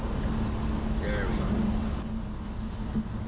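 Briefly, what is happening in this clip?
Road and tyre noise heard inside a Tesla's cabin as it drives on a slushy, snow-covered highway.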